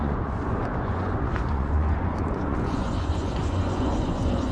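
Steady outdoor rumble and hiss with no clear pitch, heaviest in the low range. From about three seconds in, a brighter hiss with a few faint clicks joins it.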